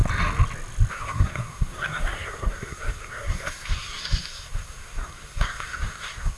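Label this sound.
footsteps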